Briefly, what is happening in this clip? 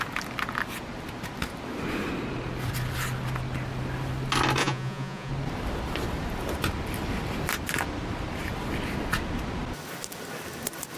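Irregular sharp metallic clicks and clinks of needle-nose pliers and small metal parts, the ferrule rings and nails from an old billhook's wooden handle, being worked and set down on a wooden workbench.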